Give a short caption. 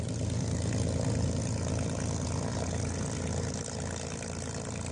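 Piston aero engines of a Supermarine Spitfire and a de Havilland Mosquito running steadily at low power while taxiing: a deep, even drone with a hiss above it.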